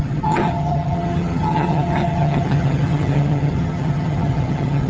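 MTR M-Train at a station stop: a two-note chime, high then low, sounds twice as the doors slide open with a few sharp clunks, over the train's steady low hum.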